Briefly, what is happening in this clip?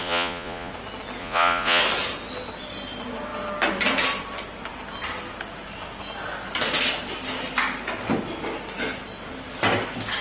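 Small brass fittings clinking and clicking as they are handled and fitted together by hand: scattered light metallic taps.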